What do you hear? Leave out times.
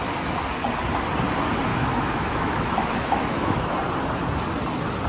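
Road traffic: cars driving past steadily on a multi-lane road.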